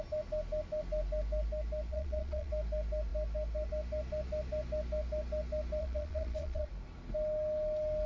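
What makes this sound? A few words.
parking sensor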